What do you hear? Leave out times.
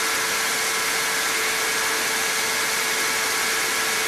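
Vehicle engine held at high revs in a steady, high-pitched drone, its pitch creeping slowly upward, over a constant rush of noise.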